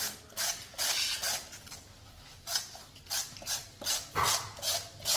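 A hand-held vegetable peeler scraping strips off a firm vegetable in a run of short strokes, one longer pass about a second in, then about three strokes a second through the second half.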